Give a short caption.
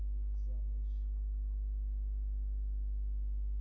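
Loud, steady electrical mains hum at about 50 Hz with a ladder of steady overtones, unchanging throughout. A few faint, brief sounds come and go over it.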